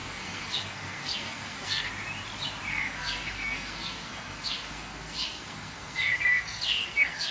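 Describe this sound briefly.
Small birds chirping and singing outdoors.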